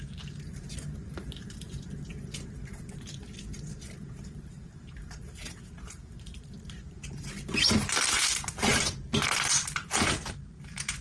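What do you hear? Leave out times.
Thick, glossy slime being poked and squeezed by hand, giving sharp wet pops and clicks at irregular intervals.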